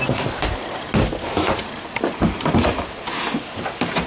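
Irregular light clicks and knocks of handling around a reptile enclosure, with hands and camera bumping against cage parts; the sharpest knock comes about half a second in, another near the end.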